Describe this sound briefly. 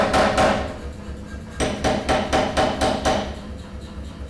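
Anyang pneumatic power hammer striking a glowing steel billet in short bursts of several quick blows each, about eight bursts with brief pauses between them, as the bar is forged.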